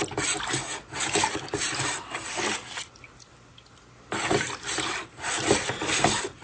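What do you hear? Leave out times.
Wooden stir stick stirring silicone into paint thinner in a plastic mixing bucket: irregular swishing strokes of the liquid and the stick scraping the bucket.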